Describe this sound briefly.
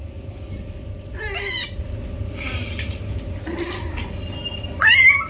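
Kittens mewing: a series of short, high, rising-and-falling mews.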